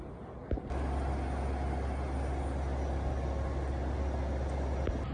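Steady low rumble of street traffic, set off by a sharp click about a second in and another near the end.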